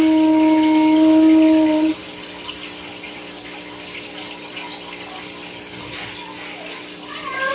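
A steady, held tone with overtones, part of the sounds played to the dog. It stops abruptly about two seconds in. Near the end a wavering sound that rises and falls in pitch begins.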